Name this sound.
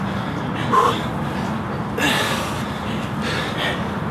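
breathing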